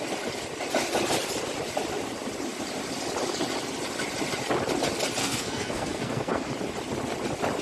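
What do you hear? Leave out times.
Train wheels running fast on the rails, a steady rumble heard through an open carriage doorway, with occasional clacks from the track.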